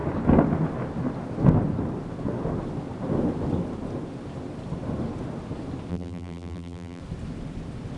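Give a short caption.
Thunder.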